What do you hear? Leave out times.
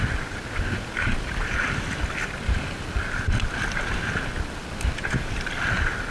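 Stand-up paddleboard paddling.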